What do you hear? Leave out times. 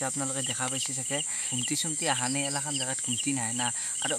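Night insects, crickets, calling.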